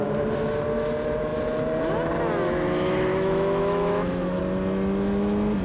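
Motorcycle engine running under load, its pitch climbing steadily as the bike accelerates for about four seconds. About one and a half to two and a half seconds in, other engines' pitches sweep up and down across it. The pitch then steps down and falls away just before the end as the throttle comes off.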